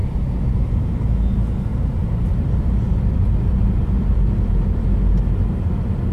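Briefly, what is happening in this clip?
Car on the move heard from inside the cabin: a steady low rumble of engine and tyre noise.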